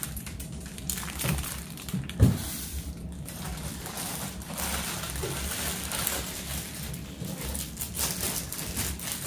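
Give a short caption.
Plastic wrapping around a light fixture crinkling and rustling as it is handled and lifted out of a cardboard box with a foam insert.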